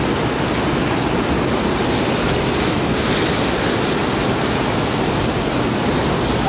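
Steady rush of a fast river current and rapids, with wind buffeting the microphone.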